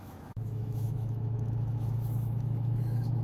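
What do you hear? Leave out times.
Dodge Challenger R/T's 5.7-litre Hemi V8 running steadily at idle with its mufflers deleted, heard from outside the car.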